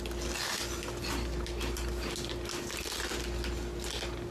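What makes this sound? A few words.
snack wrapper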